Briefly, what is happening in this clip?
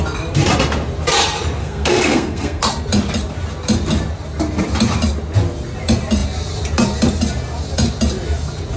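Long-handled metal ladle clanking and scraping against a stainless steel wok as noodles and shrimp are stir-fried, with many quick, irregular clinks, over a steady low hum.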